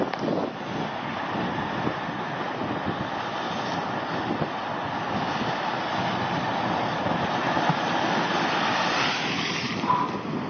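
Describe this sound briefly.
Lake Michigan waves surging and crashing against a concrete breakwater in a continuous roar.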